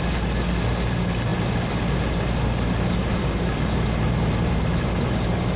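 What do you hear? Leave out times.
3D-printed planetary gear fidget spinner on open ceramic 608 bearings spinning freely after a flick, a faint high whirr that slowly dies away over a steady low hum.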